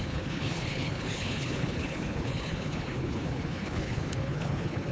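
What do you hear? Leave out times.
Outdoor ambience: a steady low rumble throughout.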